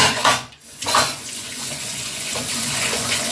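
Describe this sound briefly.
Dishes and a pot clattering in a kitchen sink.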